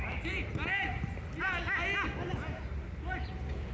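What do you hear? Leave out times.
Players shouting and calling to each other across an open football pitch, heard from a distance.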